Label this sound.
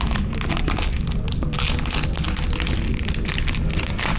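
foil wrapper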